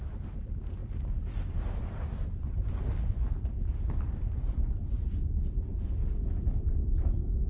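Deep, steady rumbling drone that grows gradually louder, with swishing noise over it and a few faint high tones near the end: an ominous sound-design rumble.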